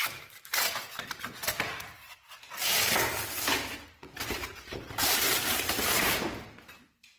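Wallpaper being pulled off a wall in large sheets: several long ripping tears, which stop near the end.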